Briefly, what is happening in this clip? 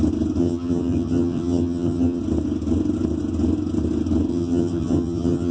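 Race car engine idling fast just after a cold start, steady.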